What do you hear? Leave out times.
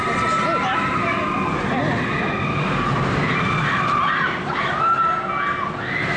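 Voices of people standing around.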